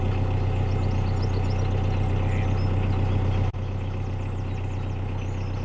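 Narrowboat's diesel engine running steadily at cruising pace, a low even hum, with birds chirping faintly over it. The engine sound drops slightly in level about three and a half seconds in.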